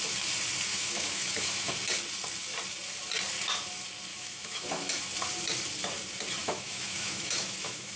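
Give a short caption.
Chopped onion, green chilli, ginger, curry leaves and coriander sizzling in oil in a small kadai while a spatula stirs them, clicking and scraping against the pan.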